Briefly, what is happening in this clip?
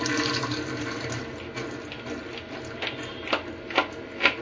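Kitchen tap running into a red plastic bowl as green chillies are rinsed by hand, with knocks and clatters as the bowl, colander and chillies are handled.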